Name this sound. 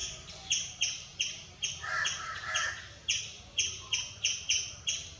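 squirrel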